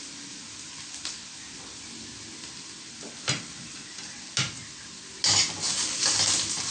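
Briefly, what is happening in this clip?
Small onions and green chilies frying in hot oil with a steady sizzle, being sautéed until golden brown.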